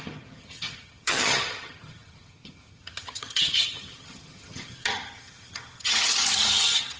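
Hand tools and metal parts handled in a shop: a sharp metal clank with a ringing tail about a second in, then a few lighter knocks and clicks. Near the end a power tool runs in a single burst of about a second.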